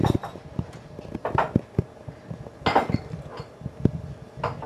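A CD jukebox's disc-changer mechanism clicking and clunking a few times at uneven intervals as it selects a disc.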